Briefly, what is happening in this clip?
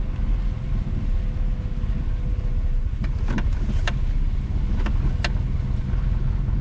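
Car driving slowly, a steady low rumble of engine and tyres on the road.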